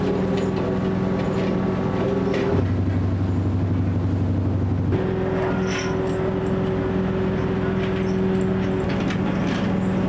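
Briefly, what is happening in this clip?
Fishing trawler's engine and hydraulic deck machinery running with a steady drone while the trawl gear is hauled aboard, with scattered clanks.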